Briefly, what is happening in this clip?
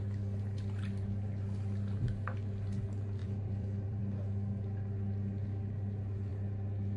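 Bathwater sloshing and splashing as feet in wet canvas sneakers move through a bubble bath.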